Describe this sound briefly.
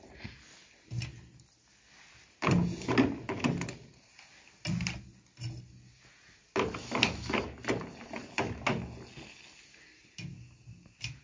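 Metal tongs clattering and scraping in a metal stove's fire, in irregular bursts, with hot pieces dropped hissing into a bowl of water.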